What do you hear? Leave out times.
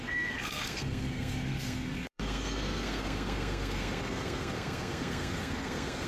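A Clark forklift's engine running.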